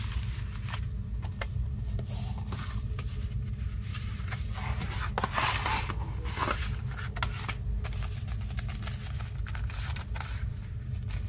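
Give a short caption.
Paper and cardboard rustling, sliding and tapping as printed inserts, cardboard sleeves and a disc in its inner sleeve are handled, over a steady low hum.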